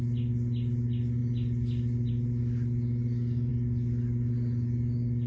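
A steady low hum with several overtones, under soft regular ticks about three a second for the first two seconds and again near the end.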